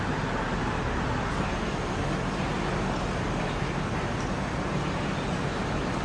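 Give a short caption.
Steady road-traffic noise, an even rushing hiss.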